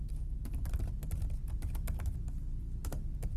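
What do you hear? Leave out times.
Typing on a computer keyboard.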